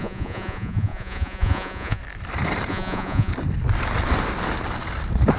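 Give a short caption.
Skis carving down a groomed run.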